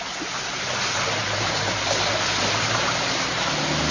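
Motorboat on the water: a steady rush of water that grows slowly louder, joined near the end by a low, steady engine hum.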